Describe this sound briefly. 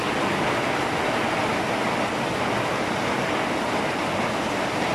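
Heavy rain pouring steadily, a continuous even hiss of downpour with no let-up.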